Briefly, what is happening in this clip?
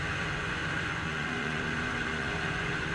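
Airboat engine and propeller running steadily at cruising speed, an even drone that holds its pitch throughout.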